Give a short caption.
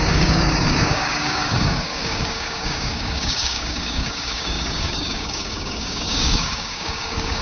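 Tata 10-wheeler truck's diesel engine working hard under load, hauling an excavator up a steep dirt climb.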